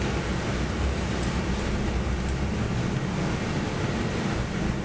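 Cabin noise of a Mercedes-Benz O500LE bus under way: its 7.7-litre six-cylinder OM936 diesel running with a steady low drone, mixed with road and tyre noise.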